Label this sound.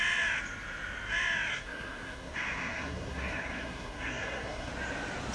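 bird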